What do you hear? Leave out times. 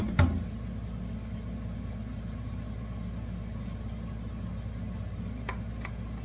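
Scattered clinks and knocks of a glass measuring cup against a plastic canning funnel and the rim of a pot as hot salsa is poured into a wide-mouth mason jar.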